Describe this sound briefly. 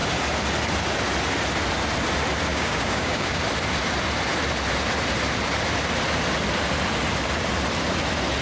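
Stream water rushing and splashing down small cascades over rock slabs: a steady, even rush.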